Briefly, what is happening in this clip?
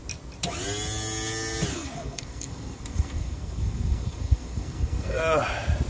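Electric motor of a Mercury outboard's hydraulic power-trim pump, wired straight to the battery through jumper leads. It makes a few short whirring runs.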